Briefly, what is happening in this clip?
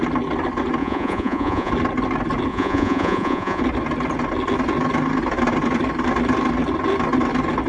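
Battery-powered plastic toy washing machine running, its small electric motor whirring steadily.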